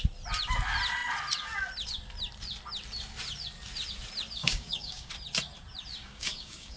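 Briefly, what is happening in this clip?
Chickens clucking and calling, about five separate calls spread through, over a fast, steady run of high chirps.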